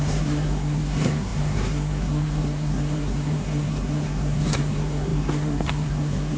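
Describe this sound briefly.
A steady low hum with a faint hiss, with a few faint clicks scattered through it.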